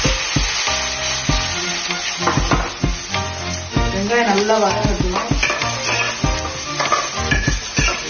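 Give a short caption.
Fennel seeds and chopped shallots sizzling in hot sesame oil in an aluminium pot, with a steady hiss and a steel ladle clicking and scraping as it stirs them.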